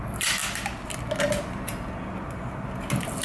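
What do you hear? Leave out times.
Cellophane tape pulled from its roll and snipped with scissors, with crinkling cling film, in several short crackly bursts over a low steady hum.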